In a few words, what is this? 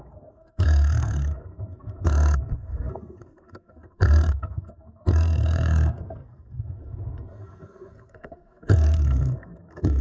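air bubbles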